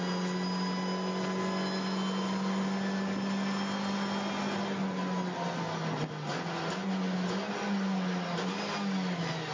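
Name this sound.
car engine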